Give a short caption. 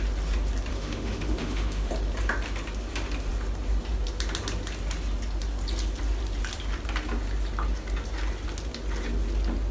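Scattered faint clicks and ticks of a group of mice nibbling scattered grain and scrabbling over a tiled floor and glass jars, over a low steady hum.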